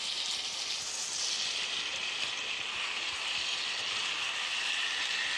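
Chicken wings sizzling in a frying pan of soy sauce and honey glaze that is reducing and thickening: a steady frying hiss.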